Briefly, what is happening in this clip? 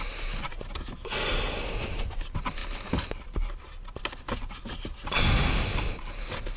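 A HEPA cabin air filter being pushed into its snug slot in a Tesla Model 3's plastic filter housing: three bursts of scraping and rubbing as the filter grinds against the housing, with scattered clicks of plastic between them.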